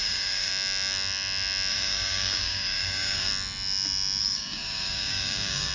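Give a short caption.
Vintage T9 cordless electric hair trimmer switching on and buzzing steadily as its blade is run over the hair on a forearm.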